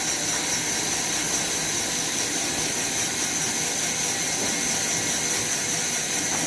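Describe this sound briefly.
Horizontal band sawmill running steadily, its blade sawing through a mahogany log with a high-pitched whine over the machine's running noise.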